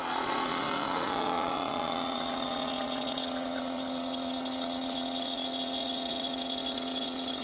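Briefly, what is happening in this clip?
Clicks and knocks as a De'Longhi Nespresso capsule machine is handled and its brew button pressed.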